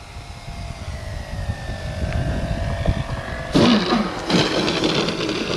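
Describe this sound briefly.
Radio-controlled model airplane's motor and propeller running at low throttle, its whine sinking slowly in pitch as the plane comes in to land.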